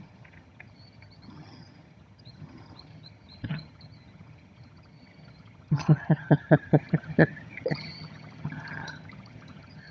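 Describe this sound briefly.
Knocks on a plastic fishing kayak as it is handled on the water: a single knock.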